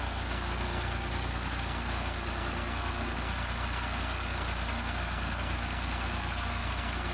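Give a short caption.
Tractor diesel engine running steadily as the tractor works through flooded paddy-field mud.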